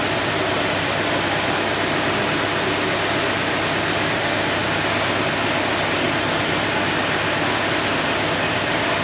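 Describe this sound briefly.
Steady rushing background noise of a workshop.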